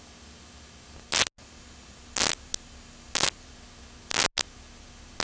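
Six short bursts of static hiss, about one a second, over a faint steady hum. This is the noise of an analog video feed with no signal, its picture gone to snow.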